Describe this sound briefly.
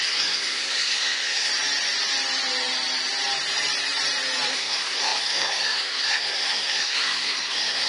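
Electric angle grinder with a sanding disc running continuously and sanding a carved sonokeling (Indian rosewood) ashtray, its motor whine dipping and rising in pitch as the disc is pressed into and eased off the wood, over a steady rough rasp of abrasive on wood.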